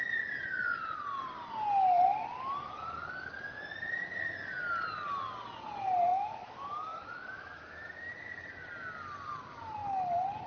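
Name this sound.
siren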